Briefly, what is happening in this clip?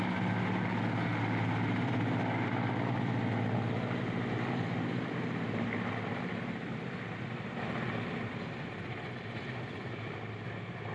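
Mil Mi-17-series military helicopter in flight just after lifting off, its main rotor and turbine engines running steadily.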